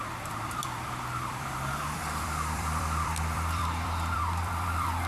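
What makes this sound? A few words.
siren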